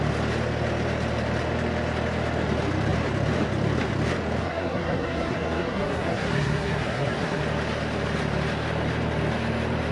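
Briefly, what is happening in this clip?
Bobcat S220 skid steer's diesel engine running steadily while the machine works on tracks in deep mud.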